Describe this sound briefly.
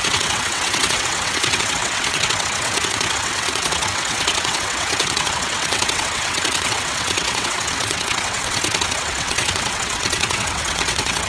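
HO-scale covered hopper cars rolling past on model track, their wheels and trucks clattering in a steady run of evenly repeating clicks.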